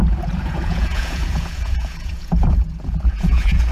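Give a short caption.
Water sloshing and splashing around a swamped canoe, with knocks and thumps of the hull and gear against the camera mount.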